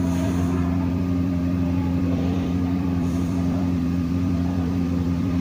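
Steady low electrical hum, with a few faint soft taps from keys being pressed to type.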